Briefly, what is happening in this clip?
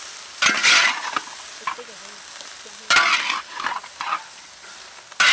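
Shredded cabbage sizzling in a large metal wok, with irregular scrapes of long metal spatulas stirring it against the pan.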